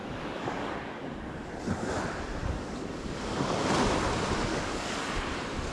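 Sea surf breaking against a rocky shore, with strong wind buffeting the microphone; the surge swells loudest about three and a half seconds in.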